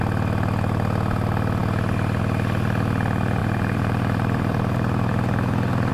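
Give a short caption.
Harley-Davidson Iron 883's air-cooled V-twin engine running steadily.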